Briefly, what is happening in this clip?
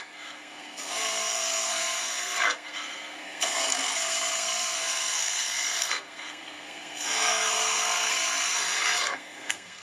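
Wood lathe running with a steady hum while a hand-held turning tool cuts a spinning segmented padauk-and-cherry pen blank.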